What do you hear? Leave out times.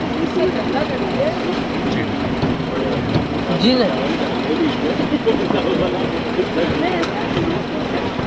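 Inside a passenger train coach rolling slowly through a station: a steady low engine hum.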